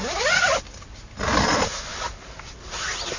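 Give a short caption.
Zipper on the fabric wall of an ice-fishing tent being pulled open and shut in a few quick rasping strokes.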